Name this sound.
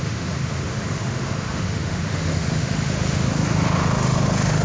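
motor vehicle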